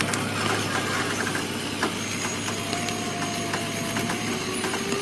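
An engine idling steadily, with a faint tone that rises slowly near the end.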